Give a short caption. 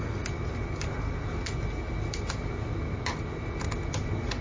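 Light, irregular clicks and taps of a small screwdriver and fingertips on a laptop's bottom cover while its screws are worked, over a steady background hum with a faint high whine.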